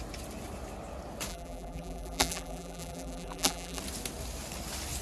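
A knife blade striking thin sapling stems while cutting a rod stick: three sharp cracks, the last two the loudest, over a steady low rumble.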